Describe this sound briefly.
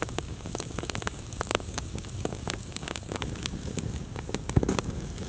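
Campfire crackling.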